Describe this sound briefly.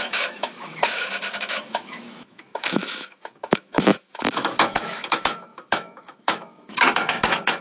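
Car body repair work.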